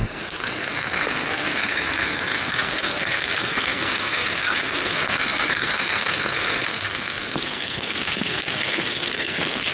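Spring water gushing from a pipe spout and splashing onto rocks below: a steady, even hiss with small splashes.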